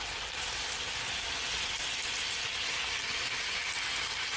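Steady sizzle of saltfish, sweet peppers and onions sautéing in oil in a skillet, with fine crackles.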